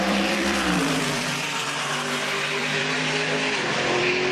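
Drag-racing car engine accelerating hard down the strip, its pitch holding high and dropping twice at upshifts.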